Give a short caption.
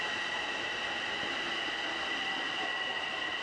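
LIRR M7 electric multiple-unit train arriving and braking.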